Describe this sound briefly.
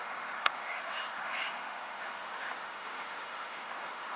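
Outdoor soccer-field ambience: faint, distant shouts of players and spectators over a steady outdoor background.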